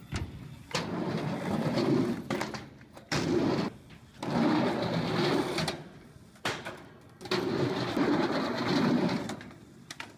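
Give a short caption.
Skateboard wheels rolling over an asphalt skatepark ramp in several short runs, each punctuated by sharp clacks of the board popping and landing flip tricks.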